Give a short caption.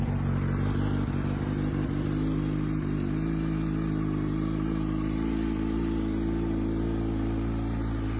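Yamaha YZF inline-four sportbike with an aftermarket Coffman's exhaust idling steadily and loudly, its pitch holding almost level throughout.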